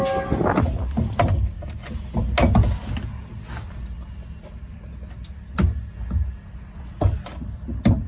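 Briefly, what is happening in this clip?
Irregular metallic knocks, clanks and rattles of tools and a rear coilover strut being handled and worked into place, many sharp strikes at uneven intervals over a low rumble.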